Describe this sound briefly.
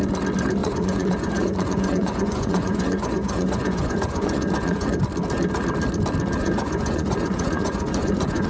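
Steam traction engine on the move, heard from the footplate: a steady, rapid mechanical clatter of motion and gearing with constant tones running through it.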